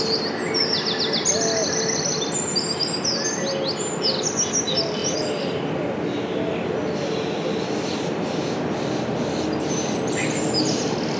Birds and ambience near the harbour of Port Ellen in the morning. You can hear some sounds coming from the cars approaching the harbour.
Recorded with Sound Devices MixPre-6 mkII and a pair of LOM Uši Pro microphones.
Alba / Scotland, United Kingdom, 7 May 2022